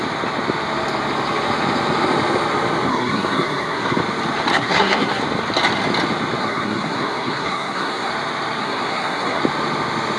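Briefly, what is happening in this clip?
Komatsu 895 forwarder's diesel engine running steadily while its hydraulic crane loads logs.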